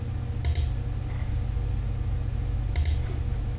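Three computer mouse clicks, each a quick double tick of press and release, about a half, two and a half and three and a half seconds in, over a steady low hum.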